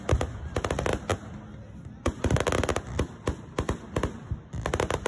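Aerial fireworks going off: sharp bangs and fast runs of crackling from glittering shells, in three dense flurries near the start, in the middle and near the end.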